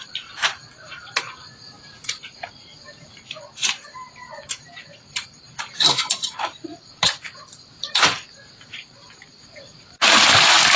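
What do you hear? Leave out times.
Cassava peel crackling and snapping in small, scattered clicks as it is stripped off the roots by hand.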